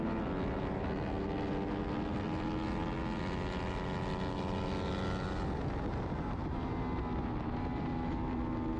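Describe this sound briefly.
Twin-cylinder superbike race engine running hard, its revs climbing and dropping several times as it accelerates and changes gear, over loud wind rush.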